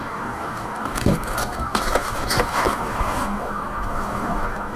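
Handling noise from a card in a plastic holder being moved about: a few light clicks and scrapes, the sharpest about a second in, over a faint steady hum.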